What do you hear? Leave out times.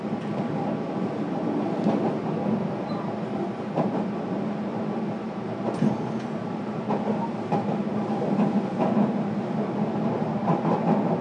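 Running sound heard inside the passenger cabin of a JR Kyushu 305 series electric multiple unit motor car: a steady rumble of wheels on rail with a low hum.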